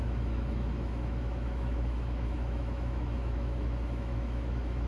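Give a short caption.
Philips Avent electric bottle warmer running while it heats a bottle: a steady low hum and rumble.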